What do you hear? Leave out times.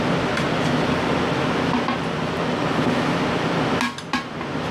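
Metal tire tools clinking against an ATV wheel rim as the tire bead is pried off: a handful of light, separate clinks over steady background noise.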